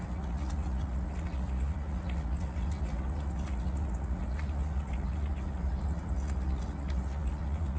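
Prairie dog chewing a green unripe jujube: small crisp crunching clicks come irregularly over a steady low hum.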